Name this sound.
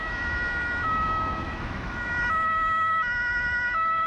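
siren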